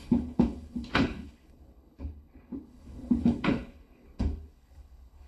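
Plastic clacking and rattling from a toilet-seat film dispenser's lever mechanism, in two runs of quick knocks, then one sharp knock. It is the lever being pushed twice to roll a fresh protective plastic film around the seat.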